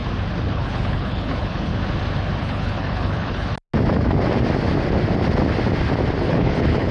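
Kromhout 3LSD marine diesel engine running steadily as the workboat moves under way, with wind buffeting the microphone. After a brief dropout about three and a half seconds in, the rush of the bow wave and the wind are louder over the engine.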